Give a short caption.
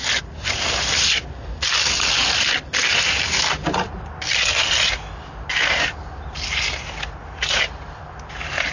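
A hand tool scraping and rubbing fresh earth plaster into a reed canisse mat set in the wall.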